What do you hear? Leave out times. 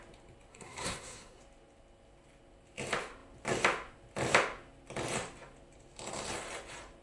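A kitchen knife chopping onion on a plastic cutting board.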